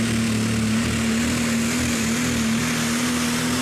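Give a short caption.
Super modified four-wheel-drive pulling truck's engine running flat out under load while pulling the sled.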